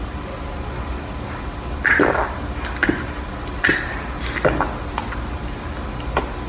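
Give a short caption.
A person gulping cold cream soda from a plastic cup.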